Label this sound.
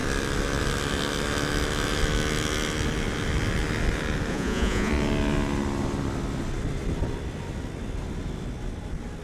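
motorcycle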